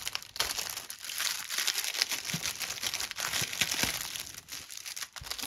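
Clear plastic bag around a cross-stitch kit crinkling and crackling as hands press on it and pull at its edge, a steady run of small crackles with a few louder ones.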